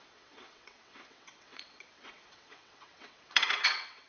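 A crisp cinnamon sugar cookie being crunched: faint scattered crackles, then a loud burst of crunching about three and a half seconds in.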